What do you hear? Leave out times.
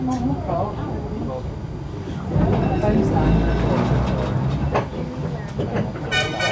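Blackpool's Western Train illuminated tram running, heard from inside the carriage.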